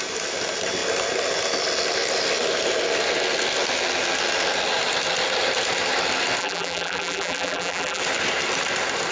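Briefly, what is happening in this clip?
N-gauge model of the Hokutosei sleeper train running past on the layout's track: a rapid, fine clicking rattle of the wheels on the rails.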